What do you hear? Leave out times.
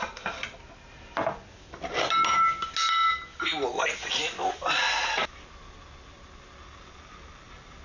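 Handling noise of props being arranged on a wooden crate: irregular knocks and clatter of small hard objects set down on wood.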